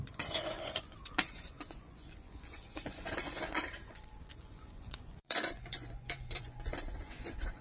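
Wood and charcoal fire crackling and popping, with metal clinks as a steel charcoal-starter chimney full of lit charcoal is tipped into a small secondary-combustion stove.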